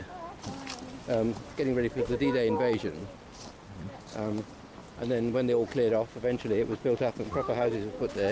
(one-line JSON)
{"title": "Efford Walk Two: Little America - Little America", "date": "2010-09-24 16:12:00", "latitude": "50.39", "longitude": "-4.10", "altitude": "72", "timezone": "Europe/London"}